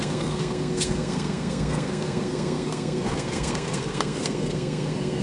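Steady cabin noise of an Airbus A320-232 taxiing after landing: its IAE V2500 engines at idle and the air conditioning make an even rush with a low hum and a fainter higher tone. A few faint clicks come around the middle.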